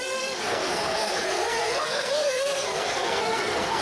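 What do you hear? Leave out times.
Several 1/8-scale 4x4 RC buggies racing at once, their small nitro glow engines running high-pitched, each note rising and falling as the cars accelerate and brake around the track.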